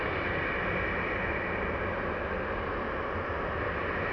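Steady, loud jet engine noise from a Boeing 737-700 and its CFM56 turbofans.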